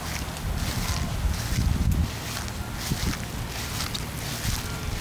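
Lawn mowers running in the distance, a steady low drone, with wind gusting on the microphone and footsteps on grass.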